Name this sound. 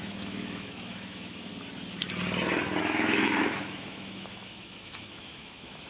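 vehicle engine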